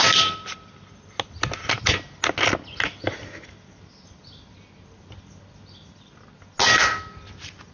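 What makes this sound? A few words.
air rifle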